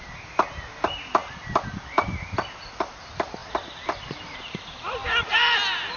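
A steady run of sharp ticks, about two and a half a second, and near the end a loud shout from the cricketers as the batsmen set off running between the wickets.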